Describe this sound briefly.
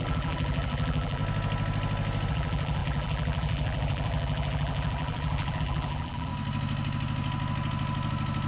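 Compact tractor engine running steadily, with a thin steady whine above it.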